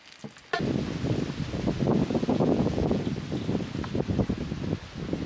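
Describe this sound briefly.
Eggplant halves frying in hot oil in a wide metal pan.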